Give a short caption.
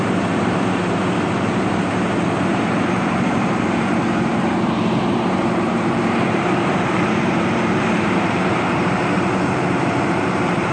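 Vermeer TG400 tub grinder's diesel engine running steadily at speed: a loud, even drone with a constant hum.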